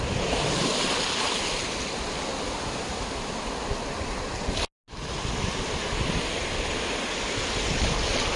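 Sea waves washing onto a beach, a steady rushing hiss, with wind rumbling on the microphone. The sound cuts out for an instant about halfway through.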